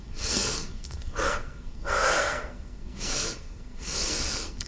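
A woman breathing audibly in a slow, deliberate pattern: six airy breaths, alternating longer and shorter, each followed by a short pause. This is the transition-stage labour breathing, with a pause between inhale and exhale, used to ride out the urge to push before full dilation.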